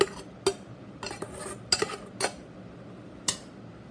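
Stainless steel container knocking against the rim of a steel mixer-grinder jar as leftover rice is tipped out into it. There are about seven sharp metallic taps, irregular and roughly half a second apart, with a longer gap before the last one.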